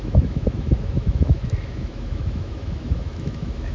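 Low rumble inside a vehicle's cab as it rolls slowly over rough ground, with a steady hum and irregular soft thumps.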